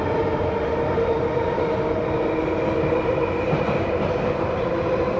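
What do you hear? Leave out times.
London Underground 1972 Stock train heard from inside the car while running through a tunnel: a steady rumble of wheels on rail under a whine from the traction motors and gears that drifts slowly up and down in pitch.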